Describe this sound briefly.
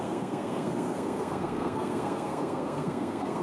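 Tobu Tojo Line electric commuter train passing close by at a level crossing.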